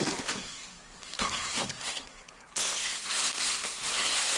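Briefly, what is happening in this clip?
Clear plastic bag crinkling and rustling as a part is pulled out of it, with a cardboard box being handled.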